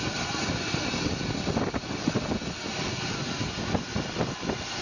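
Vintage portable steam engine running: a steady mechanical noise broken by short knocks, a few louder ones near the end.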